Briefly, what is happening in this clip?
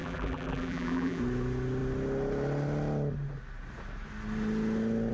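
Opel Corsa OPC's 1.6-litre turbocharged four-cylinder, with an aftermarket downpipe and intake, heard at the exhaust under hard acceleration. The pitch climbs with the revs and breaks off several times as the gears change, over a steady rush of wind and road noise.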